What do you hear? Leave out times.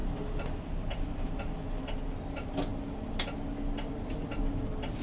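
Interior ride noise of a Zhongtong LCK6113SHEVG city bus on the move: a steady low rumble from the drivetrain and road, with frequent small clicks and rattles from the cabin.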